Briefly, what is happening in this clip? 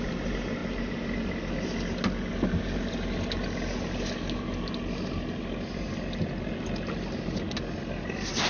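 Yanmar 3T66 boat diesel engine idling steadily, with a few light knocks from handling on the boat.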